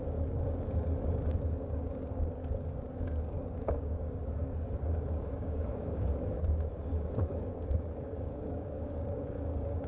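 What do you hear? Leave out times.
Wind rumbling steadily on a GoPro microphone on a moving bicycle.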